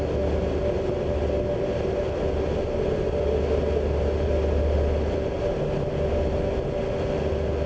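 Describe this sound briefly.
Ultralight trike's engine and pusher propeller running steadily in cruising flight: an even drone with a steady hum, mixed with rushing wind.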